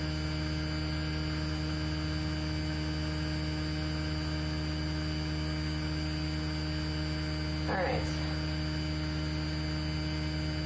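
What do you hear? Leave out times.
Steady electrical mains hum with many overtones, unchanging throughout. A few brief faint sounds break through.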